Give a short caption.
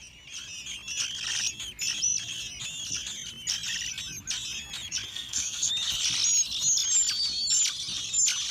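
Thrush nestlings begging.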